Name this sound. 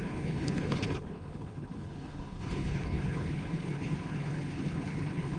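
background rumble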